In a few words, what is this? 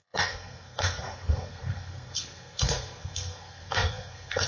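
computer keyboard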